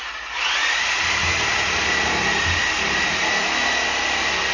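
Corded power saw starting up about half a second in and running at a steady high whine. The blade is not cutting, which the users put down to a blade that needs replacing.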